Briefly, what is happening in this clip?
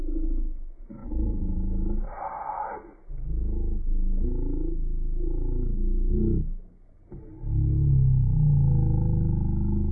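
Slowed-down sound track of a slow-motion recording: deep, drawn-out groaning sounds in several long stretches with short gaps, some gliding in pitch.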